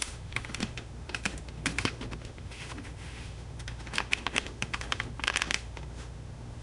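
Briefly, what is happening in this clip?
Clicks and knocks from handling a Dell Optiplex desktop computer's case.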